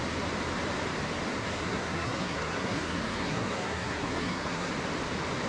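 Steady rushing of flowing river water: an even noise with no distinct events.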